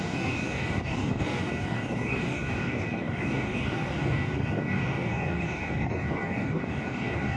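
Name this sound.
commuter train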